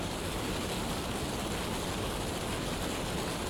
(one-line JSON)
{"title": "The College of New Jersey, Pennington Road, Ewing Township, NJ, USA - Science Complex Water Fountain", "date": "2014-09-30 09:45:00", "description": "The fountain was dyed pink for breast cancer awareness", "latitude": "40.27", "longitude": "-74.78", "altitude": "44", "timezone": "America/New_York"}